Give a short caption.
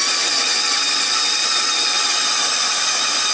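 Small LEGO Power Functions electric motor driving the truck's geared winch, running with a steady whine and gear noise and a few sharp clicks.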